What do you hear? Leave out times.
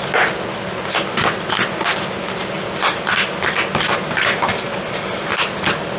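A deck of tarot cards being shuffled by hand: faint, irregular flicks and taps of cards against each other.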